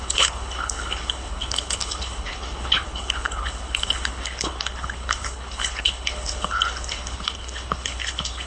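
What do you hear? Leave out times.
A small dog chewing and gnawing raw chicken held in a hand, with irregular clicks of its teeth and jaws throughout.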